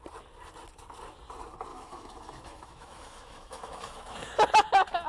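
Small wheels of a ride-on toy horse rumbling and rattling over brick paving as it rolls downhill, then a burst of loud, high cries near the end.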